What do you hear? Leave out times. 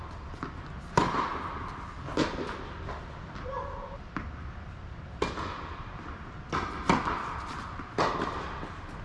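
Tennis ball struck by Yonex rackets and bouncing on an indoor hard court.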